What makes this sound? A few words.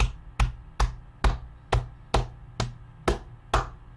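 hand clapping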